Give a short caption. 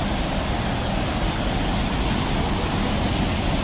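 Steady rush of fast-flowing stream water, an even hiss with no breaks.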